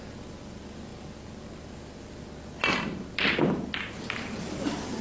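Snooker balls being played: a sharp knock about two and a half seconds in, then four or five more knocks over the next second and a half, growing fainter, as the cue strikes the cue ball and the balls click together.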